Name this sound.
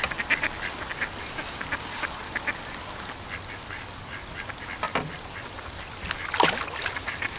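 duck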